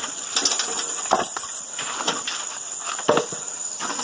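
Firewood logs knocking together as they are stacked onto a loaded wheelbarrow: two sharp knocks about two seconds apart, with lighter taps between.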